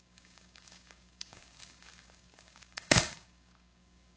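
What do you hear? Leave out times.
Dull chisel hacking and prying at a pedal's shipping packaging.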